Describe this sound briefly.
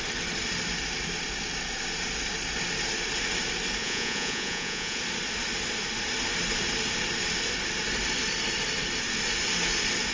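Onboard sound of a racing kart lapping at speed: the kart's engine running hard with wind and road noise on the on-board microphone. The sound is a steady, even rush at a constant loudness.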